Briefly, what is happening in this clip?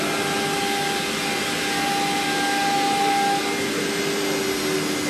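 Chencan CC-MS2030AC CNC router's spindle running with a steady whine while its cutter engraves a wooden board, over a steady rushing noise.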